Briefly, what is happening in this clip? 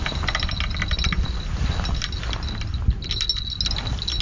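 Fishing reel ratcheting, with runs of rapid clicks over a thin high whine.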